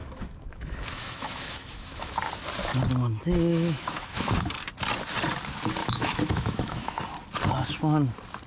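Rummaging through a plastic crate of rubbish: plastic bags rustle while plastic bottles and cans clack and knock against each other. Twice, about three and a half and eight seconds in, a short wavering vocal sound like a hum is heard.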